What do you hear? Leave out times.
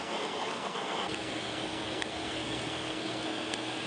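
Charcoal forge blown by a shop vacuum used as an air blower: a steady rushing hiss with a low hum and occasional crackles.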